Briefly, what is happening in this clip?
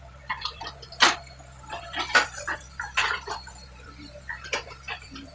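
A distant excavator's diesel engine running as a faint, steady low hum, under irregular sharp clicks and cracks.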